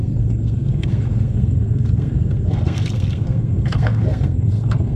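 Small boat's motor running steadily at low speed, with faint rustling and light splashes from a fishing net being hauled in by hand over the side.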